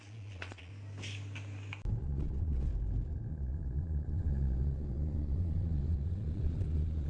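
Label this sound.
car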